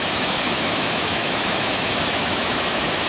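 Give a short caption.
Wide waterfall pouring heavily over a rock ledge into a river: a steady, loud rush of falling water.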